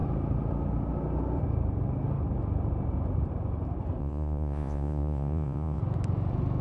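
Motorcycle riding along a road: steady engine hum mixed with road and wind noise, with a short click about six seconds in.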